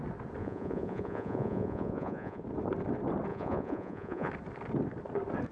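Wind rushing over the microphone of a camera riding fast down a dirt forest trail, mixed with tyre noise on the dirt. Irregular rattles and knocks come through as the mountain bike goes over bumps and roots.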